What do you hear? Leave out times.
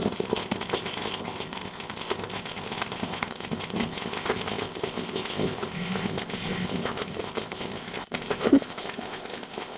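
Straight-stitch domestic sewing machine running at speed, its needle stitching free-motion embroidery in a rapid, even rattle.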